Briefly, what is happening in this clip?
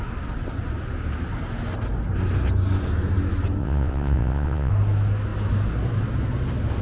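Street traffic: car and truck engines and tyres rumbling as vehicles pass, swelling and fading.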